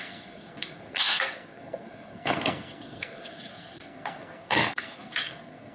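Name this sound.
vacuum attachment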